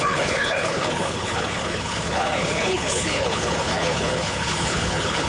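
A car engine idling steadily, with people talking nearby.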